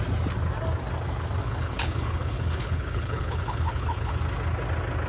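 Tractor engine running steadily, a continuous low rumble. Over it a shovel works soil, with a sharp knock about two seconds in and a fainter one soon after.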